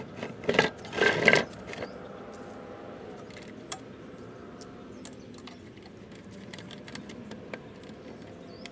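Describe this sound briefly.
Hand-work noises of wire and pliers against a plastic five-gallon bucket and rebar: scattered light clicks.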